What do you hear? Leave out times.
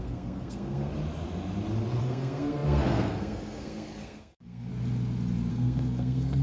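Sports-car engines running in city traffic.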